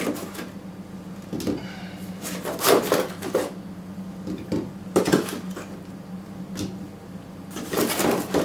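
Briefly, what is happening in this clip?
Irregular knocks, scrapes and cardboard rustling as a box of sealed lead-acid UPS batteries is handled.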